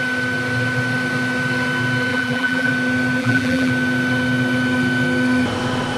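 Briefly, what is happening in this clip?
CNC router spindle running with a steady high whine while its bit carves a wooden relief panel.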